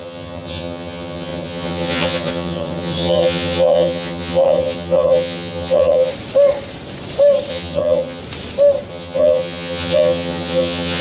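Narina trogon calling: a series of about a dozen low, dove-like hoots, mostly in pairs, that build up and then fade away near the end. A steady high hiss of forest background runs beneath them.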